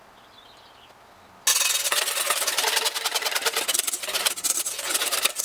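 Wire whisk beating pancake batter fast in a stainless steel bowl: a rapid, continuous scraping rattle of wire against metal that starts a little under two seconds in and stops just before the end.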